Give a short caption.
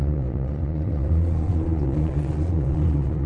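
Low, steady rumble of a car heard from inside its cabin.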